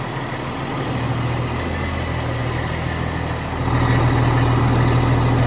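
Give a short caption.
Diesel vehicle engines running steadily: first a tractor's engine heard from inside its cab.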